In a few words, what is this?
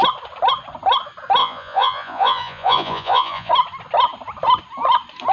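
waterhen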